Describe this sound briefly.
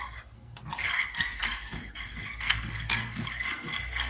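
A spoon stirring a milky, creamy curry sauce in a metal pot, with constant quick scrapes and clinks against the pot's bottom and sides.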